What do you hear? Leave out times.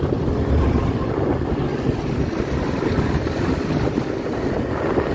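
Wind buffeting a phone microphone on a moving motorcycle, a steady fluttering rumble with engine and road noise underneath.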